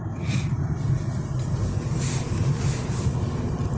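Steady low rumble of a car driving on a wet road, heard from inside the cabin: engine and tyre noise, with a few brief swells of hiss.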